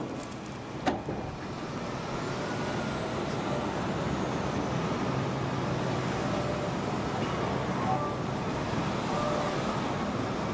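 Log loader working a log deck: a couple of sharp knocks of logs settling in the first second or so, then the machine's engine and hydraulics running steadily.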